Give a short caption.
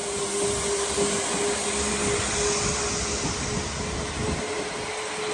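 A train passing close by.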